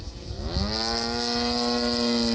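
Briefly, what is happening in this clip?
Radio-controlled aerobatic plane's motor and propeller whine in flight.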